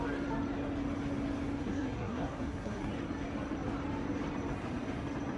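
Mall escalator running: a steady hum with a continuous rumble from its drive and moving steps, with faint crowd chatter behind.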